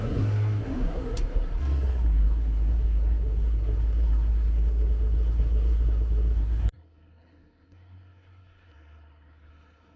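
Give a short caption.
Air-cooled Deutz diesel engine of a Magirus Deutz truck pulling away, growing steadily louder.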